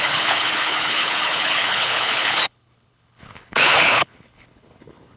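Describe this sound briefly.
Street noise of people talking over a running vehicle engine.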